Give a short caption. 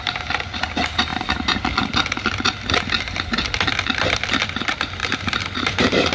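Coal-fired Stuart James Coombes model steam engine running, a quick, even mechanical clatter, with a few louder bursts along the way.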